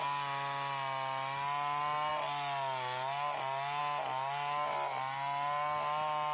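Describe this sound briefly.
A Stihl 070-type two-stroke chainsaw at full throttle, ripping lengthwise through a wadang wood plank.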